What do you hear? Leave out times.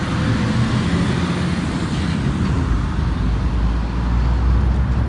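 Road traffic driving past.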